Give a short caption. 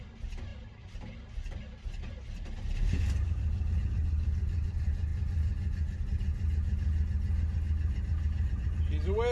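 The 1978 Chevrolet C10's 350 small-block V8 on a cold start after sitting for months.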